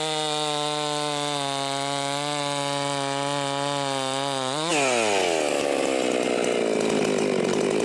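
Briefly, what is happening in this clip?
Farmer Jones MS660-clone two-stroke chainsaw on a test run, revved up and down in quick blips and held at high revs.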